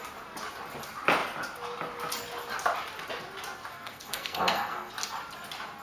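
Dogs play-fighting: a labradoodle, a Belgian Malinois and a Lab–Weimaraner mix barking and yipping in short outbursts. The loudest comes about a second in and another about four and a half seconds in, with a brief steady whine in between.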